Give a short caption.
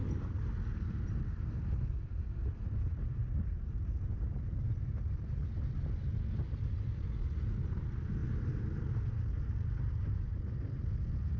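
Steady wind noise on the microphone of a bicycle rolling fast downhill along a highway, with motor traffic passing.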